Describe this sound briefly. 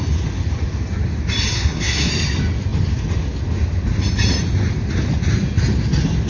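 Mixed freight cars rolling past at speed with a steady low rumble.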